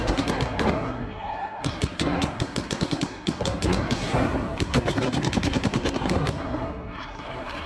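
Paintball markers firing rapid strings of shots, about ten pops a second at their fastest, heaviest from about one and a half to four and a half seconds in.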